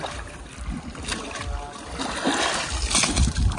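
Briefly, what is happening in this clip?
Splashing river water under a steady low wind rumble on the microphone.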